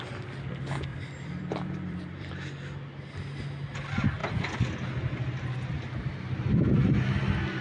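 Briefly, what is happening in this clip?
A vehicle engine running steadily with a low hum, with a few louder rushes of noise breaking over it.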